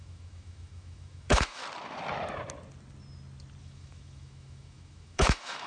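Two single shots from a 9mm Benelli MP3S pistol, about four seconds apart, each followed by about a second of echo.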